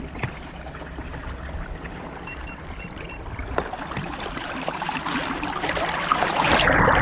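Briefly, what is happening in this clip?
Garmin Force Kraken brushless trolling motor running, heard underwater.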